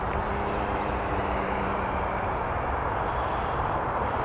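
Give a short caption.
Wind rushing over the microphone.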